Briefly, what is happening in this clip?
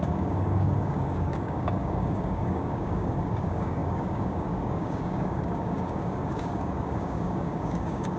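Steady low rumble of a car heard from inside its cabin.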